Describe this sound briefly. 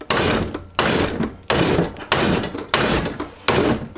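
Hammer blows on a heavy-duty steel hinge leaf clamped in a vise, smashing it flat.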